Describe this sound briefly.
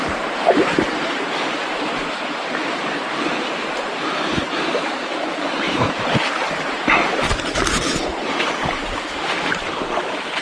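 Small, shallow mountain creek running over stones: a steady rushing of water.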